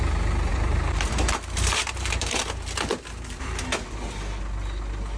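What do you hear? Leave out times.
Concrete mixer truck's engine running with a deep, steady rumble.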